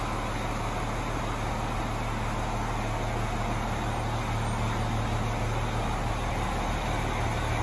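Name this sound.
bus engine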